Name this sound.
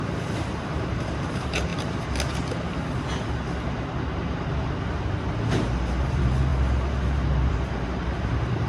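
background rumble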